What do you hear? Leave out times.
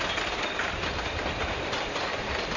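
An Intercity train hauled by an NS 1200-class electric locomotive rolling past with a steady running noise and repeated clicking of its wheels over the track.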